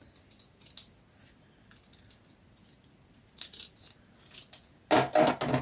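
Scissors cutting card stock in a few faint snips, then a louder clatter for about a second near the end as the metal scissors are set down on the scoring board.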